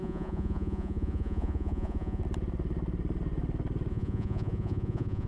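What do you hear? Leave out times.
Motorcycle engine running at low speed with a fast, even pulsing beat. Scattered light clicks sound over it.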